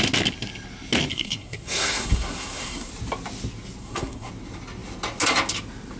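Hands handling a computer tower case and the cables at its back: a few sharp clicks and knocks with some rustling, and a low thump a little over two seconds in.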